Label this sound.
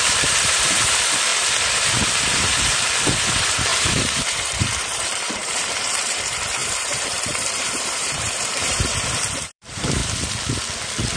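frying meat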